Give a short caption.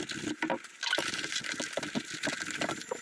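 Dish sponge scrubbing the plastic strut of an Alpinestars Tech 10 motocross boot, cleaning it before gluing.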